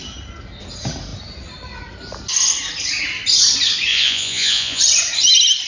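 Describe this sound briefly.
Many small aviary birds chirping and twittering together.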